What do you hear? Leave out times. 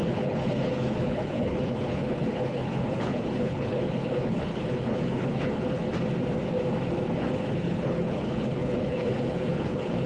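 EN57 electric multiple unit heard from inside its passenger compartment while accelerating. The traction motors and gearing hum in steady tones over a dense running rumble, with occasional sharp clicks of wheels on rail joints.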